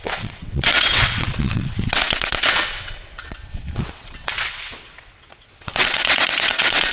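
Full-size Uzi submachine gun firing on full auto in three bursts: two short bursts about a second apart, then a longer burst of about a second and a half near the end.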